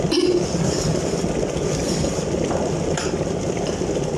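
Wire whisk stirring flour being dry-browned in a pan on a gas stove, with a sharp clack about half a second in and a single click around three seconds, over a steady low rushing noise.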